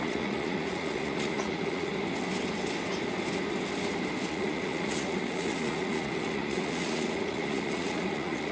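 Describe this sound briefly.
Steady cabin noise of a Boeing 737-800 taxiing with its CFM56 engines at idle.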